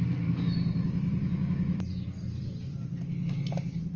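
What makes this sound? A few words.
hum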